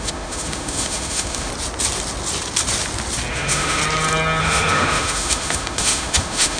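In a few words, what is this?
cow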